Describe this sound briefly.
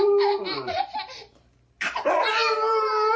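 Siberian husky howling and "talking" in long, wavering woo-woo calls, trading back and forth with a toddler's shrieks and laughter.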